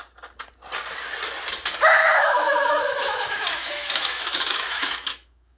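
Hard plastic parts of a motorised toy ski slope clicking and rattling as its lift and small skier figures move along the track: a few separate clicks at first, then a dense clatter that cuts off suddenly near the end.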